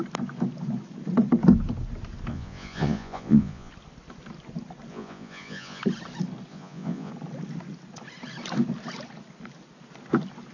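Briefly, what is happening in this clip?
Choppy sea slapping and knocking against a Hobie Pro Angler kayak's hull, with wind rumbling on the microphone, while a spinning reel is cranked against a hooked fish, which the angler takes for a big bonita.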